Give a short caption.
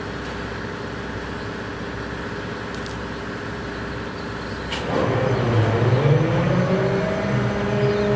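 EMD GP38-2 diesel-electric locomotives idling with a steady hum.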